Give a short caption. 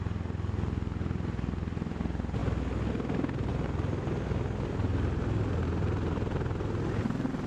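MV-22B Osprey tiltrotor aircraft landing and running on the ground: a loud, steady rotor and engine noise with rotor-wash wind buffeting the microphone.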